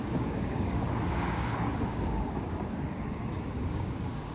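City street noise at an intersection: steady traffic with wind rumbling on the microphone, swelling briefly about one and a half seconds in.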